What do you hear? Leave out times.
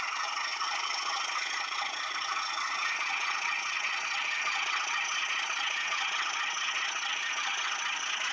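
Class 37 diesel locomotive engine sound from a model locomotive, running steadily.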